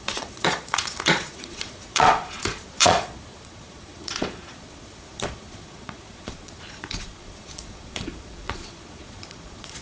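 A small deck of Lenormand (cigano) playing cards being shuffled by hand and cards laid down on a wooden table: a run of irregular soft clicks and slaps, the loudest two about two and three seconds in, sparser in the second half.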